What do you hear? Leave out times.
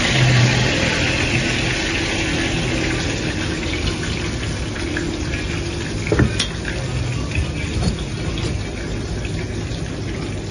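A steady rushing hiss, like running water or frying, that slowly fades, with a few light knocks now and then.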